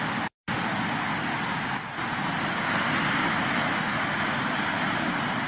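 Steady rush of surf on a rocky shore mixed with wind noise, broken by a brief gap just after the start.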